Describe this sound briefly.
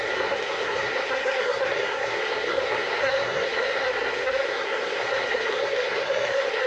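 UNIKARA ionic hair dryer running steadily with its Ocean Wave diffuser fitted: an even rush of air with a constant motor whine.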